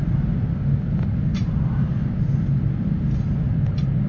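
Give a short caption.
Steady low rumble with a few light metallic clinks as forged iron tongs are picked up and laid down on the ground.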